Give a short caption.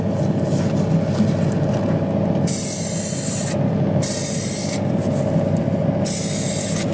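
Abrasive blasting in a blast cabinet.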